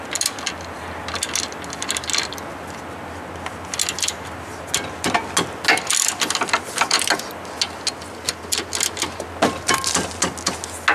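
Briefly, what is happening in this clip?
Hand ratchet clicking and metal tools and brake parts clinking as the rear brake caliper bracket bolts are loosened and worked free.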